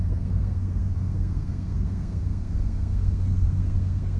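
Steady low rumble of city background noise, mostly road traffic, with no distinct events.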